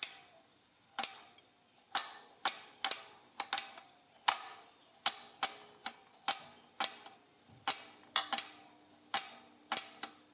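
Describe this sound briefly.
Number wheels of a Caroline adding machine, a 1960s French-licensed copy of the SIMEX design, being turned by hand step by step.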